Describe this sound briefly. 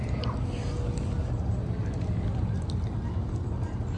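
A bird calling.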